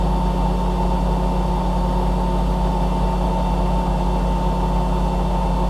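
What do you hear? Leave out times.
Rally car engine idling steadily while the car stands still, heard inside the cockpit.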